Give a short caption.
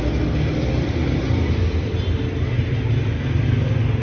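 Street traffic: cars running along a city road, a steady low rumble.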